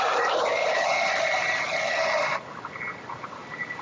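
Bissell upright carpet cleaner's motor running with a whine that rises as it spins up. It cuts off suddenly about two and a half seconds in, leaving a faint whine as it winds down.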